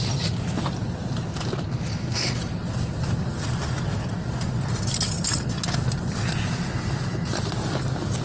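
Car engine idling with a steady low hum, heard from inside the cabin, with clothing rustle and a few sharp clicks as people handle things in their seats.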